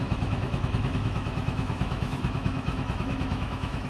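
Motorcycle engine idling steadily with an even, rapid pulse.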